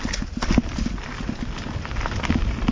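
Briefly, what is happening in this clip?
Wind buffeting the helmet camera's microphone, with the rumble of knobby mountain-bike tyres on gravel and dirt and the rattle of the bike over rough ground on a fast downhill run.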